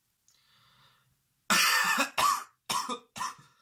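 A person coughing: a fit of four coughs that starts a little before halfway, the first the loudest and longest.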